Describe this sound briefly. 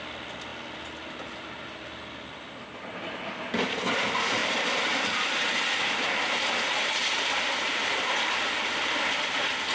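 Wrecking-ball demolition of a brick building.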